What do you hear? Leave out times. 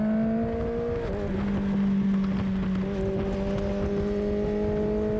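A litre-class sport bike engine running at road speed through its gears.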